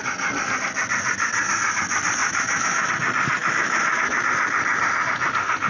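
DCC sound from a Sonic Models A5 (GCR 9N) model steam tank locomotive, played by a LokSound 5 decoder running the Wheeltappers sound file through a small tablet speaker. It gives an even, quick beat of steam chuffs over a steady hiss, growing louder as the locomotive comes past, loudest about three and a half to four and a half seconds in.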